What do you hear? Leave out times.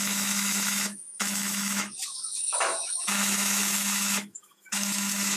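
Stick (MMA) arc welding with an IGBT inverter welding machine.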